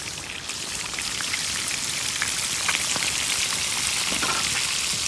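Trout pieces sizzling in hot oil in a pan over a wood fire: a dense, steady hiss flecked with small crackles, growing louder about half a second in.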